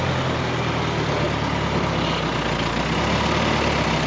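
Diesel engine of a Hydra mobile crane running steadily while it lifts slung logs.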